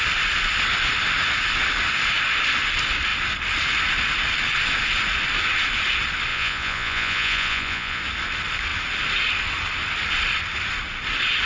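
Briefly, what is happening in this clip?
Wind rushing over a GoPro HD Hero's microphone, with skis hissing and scraping on packed snow, during a fast downhill ski run. A steady rush with no pitched tone that eases a little as the skier slows from about 70 to 45 km/h.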